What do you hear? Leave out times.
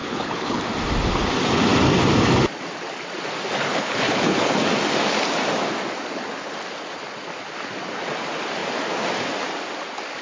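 Sea waves washing against a rocky shore in swells that rise and fall, with wind rumbling on the microphone.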